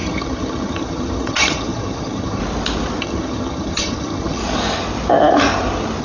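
Mostly near silence, with a few faint sharp clicks and crackles from a foil trading-card booster pack being worked open by hand, and a brief louder noise a little after four and a half seconds in.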